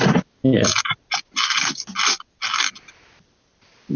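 Brief talk and a 'yeah' over a video-call line, with small plastic LEGO pieces being handled and clicked in the fingers.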